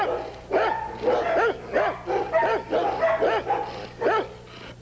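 Bouvier des Flandres dogs barking, a quick run of overlapping barks about three a second that dies away near the end.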